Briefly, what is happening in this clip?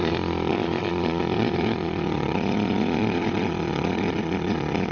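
Garden tractor engine running hard under load while pulling a weight-transfer sled.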